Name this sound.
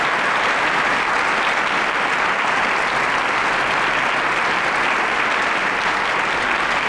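audience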